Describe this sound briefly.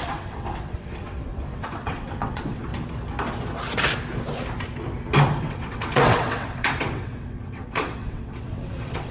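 Sheet-metal panels of a gas grill's cart knocking and rattling as the back wall is fitted and its screws are started by hand: irregular clicks and knocks.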